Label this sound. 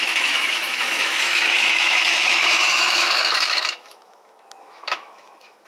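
metal rattle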